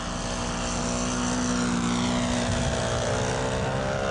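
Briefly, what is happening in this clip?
Radio-controlled aerobatic model airplane's propeller and motor running steadily as it flies a low pass.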